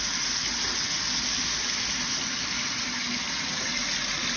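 Steady rushing of water and rice pouring from an automatic rice washer's curved stainless outlet pipe into its steel tank, with a faint low hum from the machine coming and going.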